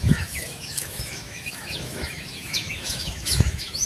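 Birds chirping and twittering in short, scattered calls over a low outdoor background, with two soft low thumps, one just after the start and one near the end.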